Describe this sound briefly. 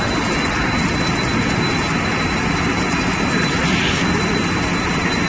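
Galvanized steel tape slitting machine running: a steady mechanical rush and hum with a thin, high, steady whine over it.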